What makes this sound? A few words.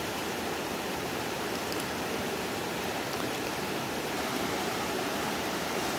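river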